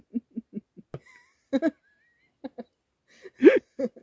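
A man and a woman laughing together: a run of short rhythmic 'ha' pulses, about five a second, trails off within the first second. Scattered bursts of laughter follow, with the loudest outburst near the end.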